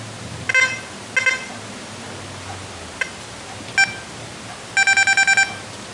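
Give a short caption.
XP Deus metal detector sounding its target tones as an object is swept over the coil.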